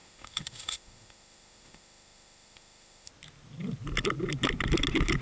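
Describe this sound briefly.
Underwater camera housing on a fishing line knocking and rattling as it is jerked over the seabed: a steady hiss with a few sharp clicks.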